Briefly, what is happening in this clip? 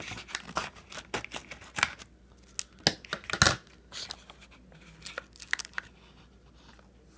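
Capri Sun foil drink pouch being cut open with scissors and handled.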